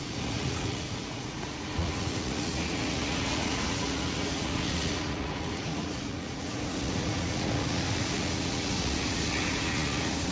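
Steady mechanical hum and noise, with one sharp click about two seconds in.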